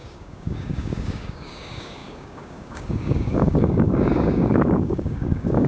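Wind buffeting the microphone, a gusty low rumble that is fairly light at first and grows much stronger about halfway through.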